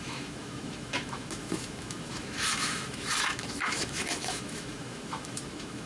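Pages of a book being leafed through and handled: soft paper rustles and light taps, with a longer page swish about two and a half seconds in.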